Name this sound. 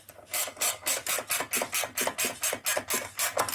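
ratchet wrench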